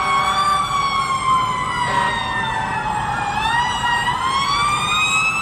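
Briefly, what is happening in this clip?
Fire truck siren wailing slowly.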